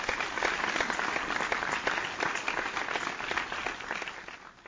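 Crowd applause, a dense patter of many hands clapping, holding loud and then fading out near the end.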